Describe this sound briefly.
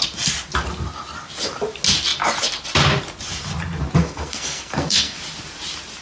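Beagle-basset puppy squirming and rolling on a fleece blanket on its dog bed, rubbing itself dry: irregular rustling and scuffing of fabric, with a few short whimpers from the puppy.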